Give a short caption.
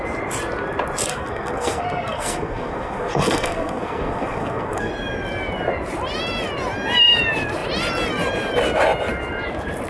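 Large knife slicing raw beef on a wooden cutting board, with a few sharp knocks of the blade on the board.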